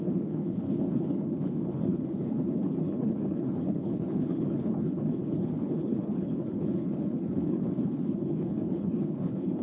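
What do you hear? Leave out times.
Boeing 737-800's CFM56-7B jet engines at takeoff thrust, heard inside the cabin over the wing: a steady, loud, low rush through the takeoff roll.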